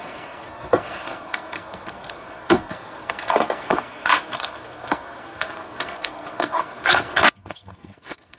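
Cardboard box and packaging being opened and handled: continuous rustling and scraping with scattered sharp knocks and clicks, going much quieter about three-quarters of the way through.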